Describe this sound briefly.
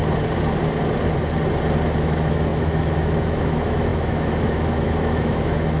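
A Jabiru light aircraft's piston engine and propeller droning steadily in flight, heard from inside the cockpit.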